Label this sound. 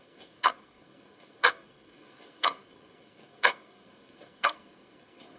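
clock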